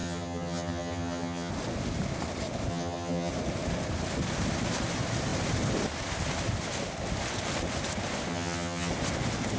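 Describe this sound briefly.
Wind buffeting an outdoor microphone.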